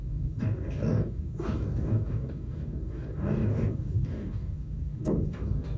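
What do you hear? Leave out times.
Outer tie rod end being spun by hand onto the inner tie rod's threads: rubbing and handling sounds with light metal clicks.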